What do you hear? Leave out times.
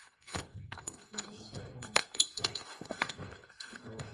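Irregular metallic clicks and clinks of brake pads and a scooter's front disc-brake caliper being handled and fitted.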